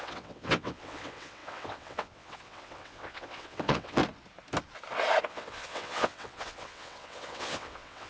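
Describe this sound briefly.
Rustling and swishing of nylon fabric.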